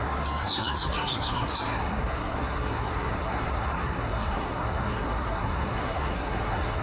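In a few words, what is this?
songbird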